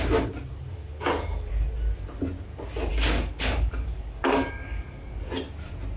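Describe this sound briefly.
Scattered clicks, knocks and sliding as a home-made rip fence is shifted along an Einhell table saw's table and a ruler is laid against it to set the cut width.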